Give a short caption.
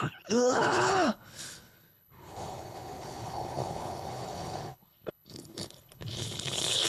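A man's wordless vocal sounds.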